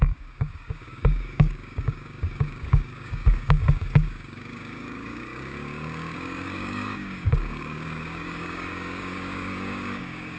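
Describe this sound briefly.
Honda FourTrax ATV engine running at a low, steady speed, with frequent loud knocks and clatter as the quad jolts along a rough, puddled trail.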